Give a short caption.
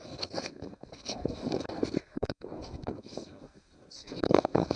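Handling noise from the plastic leaf blower housing and hand tools being moved about: irregular clicks, knocks and scrapes in several bursts.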